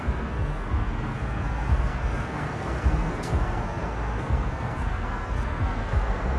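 Outdoor night background noise: a steady hiss with an uneven low rumble and a few faint clicks.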